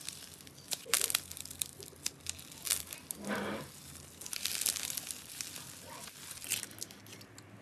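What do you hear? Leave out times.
Hands tearing and squeezing balls of foamy slime, giving a series of sharp, irregular crackling pops.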